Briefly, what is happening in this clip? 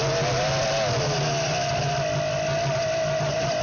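Home-built off-road buggy's engine running as it drives along a dirt trail: a steady drone whose pitch briefly rises and falls a few times.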